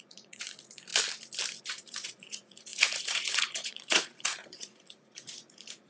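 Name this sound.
foil wrapper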